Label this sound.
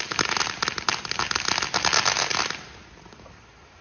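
fireworks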